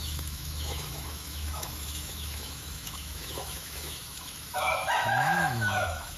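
One loud animal call, about a second and a half long, around four and a half seconds in, rising and then falling in pitch, over a steady low hum.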